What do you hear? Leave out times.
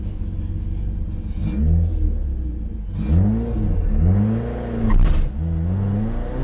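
Toyota AE86's four-cylinder engine, loud from inside the cabin: a few quick rises and falls in revs.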